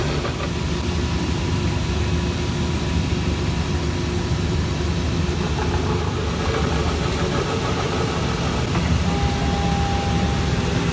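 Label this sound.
milling machine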